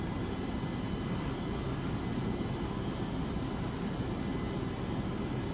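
Steady rushing hum inside a stationary Yokohama subway 3000R car with its doors open at a platform: the train's air-conditioning and onboard equipment running while it stands, with a few faint steady whining tones above the rush.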